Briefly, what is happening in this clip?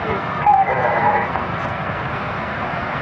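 Steady noise of BAE Hawk jet trainers' engines running on the runway.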